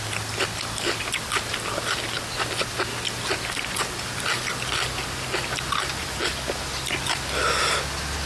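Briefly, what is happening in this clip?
Close-up biting and chewing with many sharp, irregular crunches: a person eating a spicy pounded salad of crisp lotus stems with raw shrimp.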